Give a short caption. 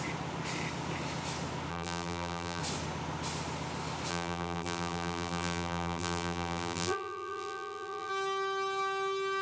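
Steam locomotive working slowly.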